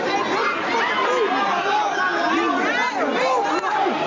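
A boy screaming in agony as his arm is twisted and broken, over several voices shouting at once, all overlapping with no break.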